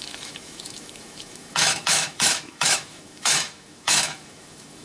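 Stirring spoon knocking against the side of a small saucepan of macaroni and cheese: six sharp knocks in about two and a half seconds, starting a little under two seconds in.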